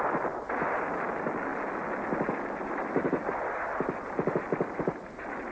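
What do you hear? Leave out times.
Battle gunfire on an old, muffled film soundtrack: a continuous din of shooting.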